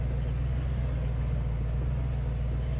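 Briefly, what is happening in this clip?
Flatbed truck driving slowly along a dirt road while towing a road drag: a steady, unchanging low engine drone throughout.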